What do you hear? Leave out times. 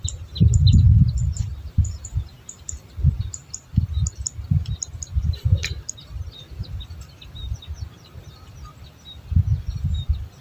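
Small birds chirping in quick short notes over and over.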